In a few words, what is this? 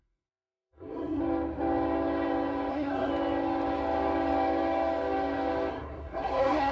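train horn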